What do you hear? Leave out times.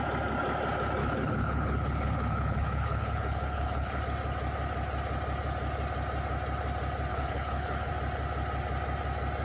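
Used 2015 Cummins ISX12 inline-six diesel engine running steadily at idle on a stand.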